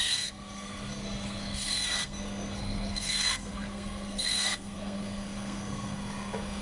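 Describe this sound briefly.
Electric band saw running with a steady hum while its blade cuts through a large gojal fish, with five short spells of loud cutting noise as the blade goes through scales, flesh and bone.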